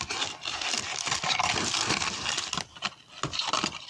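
Plastic wrapping rustling and small cardboard boxes tapping and scraping against each other as a hand digs through a packed cardboard box. The rustling runs steadily for about three seconds, then gives way to a few scattered taps.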